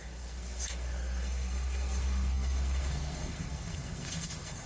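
Low rumble of a passing vehicle, swelling to its loudest about two and a half seconds in and then fading, with a single sharp click about a second in.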